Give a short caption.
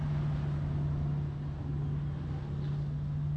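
Steady outdoor background noise with a constant low hum under it.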